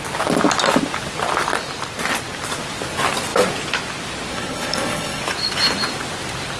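Light clicks and rustling as dried herbs are shaken from a container onto chopped tomatoes in a stainless steel bowl, with one sharper click about three and a half seconds in.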